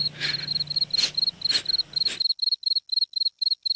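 Cricket chirping steadily, about five short pulses a second. A faint low hum and a few brief soft noises sit under it at first, and about two and a half seconds in they cut out abruptly, leaving the cricket alone.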